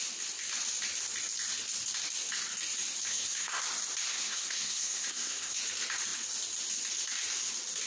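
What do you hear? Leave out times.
Shower left running: a thin stream of water from a wall-mounted shower head splashing steadily onto a tile floor, an even hiss with irregular spatter.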